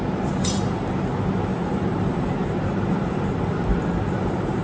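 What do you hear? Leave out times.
Metal mesh sieve knocking against a stainless steel mixing bowl while flour is sifted.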